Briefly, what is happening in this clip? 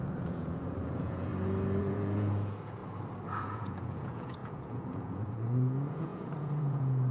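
SEAT León FR engine and road noise heard from inside the cabin on a track lap.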